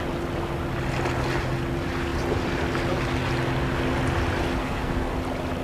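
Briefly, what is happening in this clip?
Small ocean waves washing over seaweed-covered rocks.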